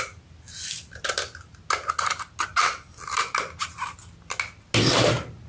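Close-up handling of a hard plastic toy container: a run of sharp clicks, taps and crackles, then a short rattling rush about four and a half seconds in as green sequins are tipped out of it onto the slime.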